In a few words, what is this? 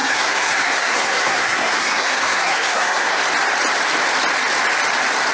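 applause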